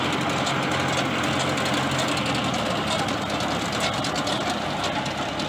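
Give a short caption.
Tractor diesel engine running as it pulls a garlic and onion digger through the soil, over the clatter of the digger's belt-driven shaking grid and rod elevator sifting soil and bulbs.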